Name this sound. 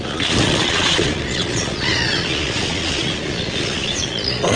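water pouring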